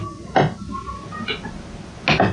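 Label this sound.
computer mouse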